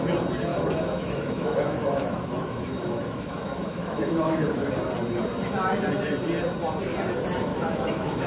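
Steady, indistinct chatter of many people talking at once in a large, busy room.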